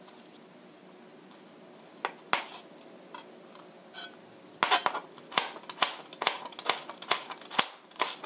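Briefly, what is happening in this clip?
Chef's knife chopping carrot on a plastic cutting board: a run of quick knocks as the blade hits the board.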